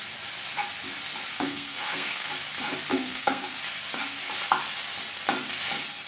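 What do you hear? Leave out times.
Onion-ginger-garlic paste and ground spices frying in oil in a pan, with a steady sizzle. A wooden spatula scrapes and stirs across the pan in repeated short strokes.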